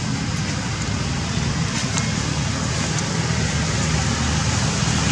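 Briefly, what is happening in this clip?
Steady low rumble of background noise.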